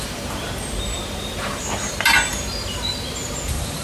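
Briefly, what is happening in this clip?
Handling noises from outdoor cooking gear.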